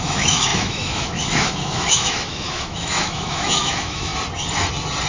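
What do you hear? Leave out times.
Steam locomotive BR Standard Class 4 tank 80080 working slowly with its cylinder drain cocks open.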